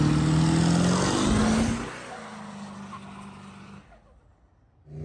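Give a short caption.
Vehicle engines accelerating hard past along a street.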